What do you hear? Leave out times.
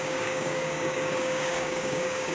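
High-velocity pet grooming dryer (force blower) running steadily, with air rushing from its hose and a constant motor whine.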